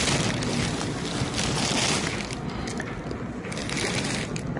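Folded cotton suit fabric and its clear plastic wrapping rustling and crinkling softly as they are handled, most in the first couple of seconds.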